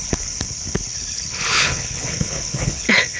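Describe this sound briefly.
A horse noses and pushes a large covered play ball on dirt, making scattered scuffs and soft knocks from hooves and ball.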